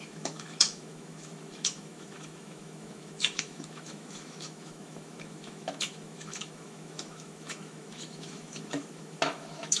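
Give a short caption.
Close-miked eating sounds of sauce-dipped king crab meat: wet chewing and lip smacks, heard as scattered short clicks.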